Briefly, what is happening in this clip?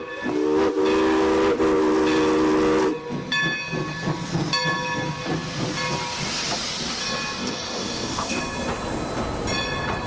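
New Hope & Ivyland #40, a 2-8-0 Consolidation steam locomotive, blowing its chime whistle in the long-long-short-long grade-crossing pattern over the rumble of the passing train.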